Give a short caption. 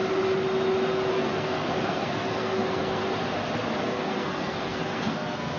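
E531 series EMU cars hauled by an EF81 electric locomotive rolling past: a steady rumble of wheels on rail that slowly fades, with a low steady tone running through it.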